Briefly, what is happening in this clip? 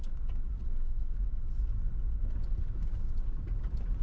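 A vehicle driving along a dirt track: a steady low rumble of engine and tyres, with scattered clicks and knocks.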